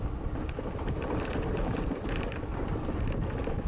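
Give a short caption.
Motorcycle riding over a rough, stony gravel road: a heavy rumble of wind on the microphone, with frequent clicks and crunches of loose stones under the tyres.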